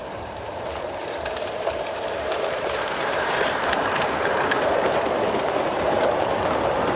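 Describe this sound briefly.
O gauge model train, an LMS tender locomotive hauling maroon coaches, running past on garden track.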